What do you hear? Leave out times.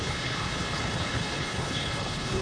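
Jammed road traffic: a steady din of idling engines, with car and motorbike horns honking.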